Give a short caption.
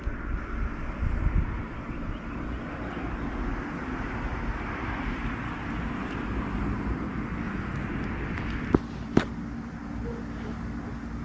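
Outdoor background noise.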